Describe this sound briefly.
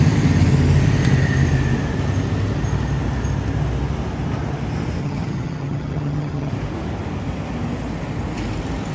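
Road traffic on a city street.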